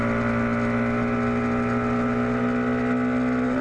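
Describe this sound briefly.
Vintage production racing motorcycle's engine heard from on board at high revs.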